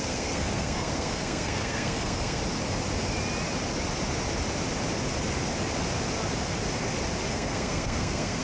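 Muddy flash-flood torrent rushing through a wadi: a steady, unbroken noise of churning water.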